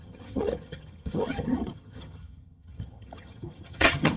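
Zipper on a K&F Concept 25 L camera backpack pulled in short runs, with the bag's fabric rustling as it is handled and turned over; the loudest, sharpest zip comes about four seconds in.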